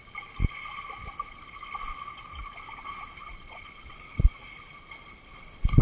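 Muffled underwater sound picked up by a camera held below the surface: a few dull low thuds of water moving against it, with a louder cluster near the end, over a steady faint high whine.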